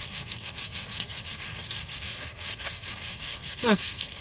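Steel wire brush scrubbing a rusty cast iron weight plate in quick back-and-forth strokes, a dry scratchy rasp of bristles on iron as rust loosened by a soda soak comes off. About four seconds in there is a brief squeak, falling in pitch.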